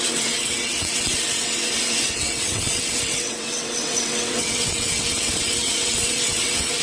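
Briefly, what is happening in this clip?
A grinding machine running steadily: a constant motor hum under the hiss and scrape of the grinding wheel working metal, with a faint wavering whine.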